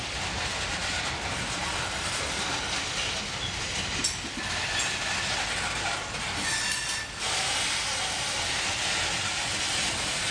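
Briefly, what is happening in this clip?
Loaded coal hopper cars rolling slowly past: steel wheels rumbling and clacking over the rail joints.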